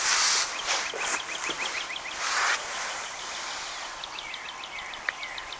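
Small songbirds calling: two rapid trills of short high notes at about seven a second, with a few falling whistled notes near the end. Two brief bursts of rustling noise come in the first three seconds.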